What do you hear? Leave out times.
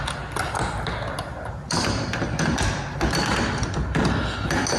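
Irregular clicks, taps and knocks from a key and handle working the lock of a back door.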